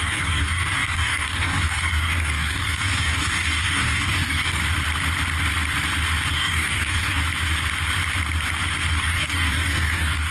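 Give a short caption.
Steady vehicle noise, an engine running evenly.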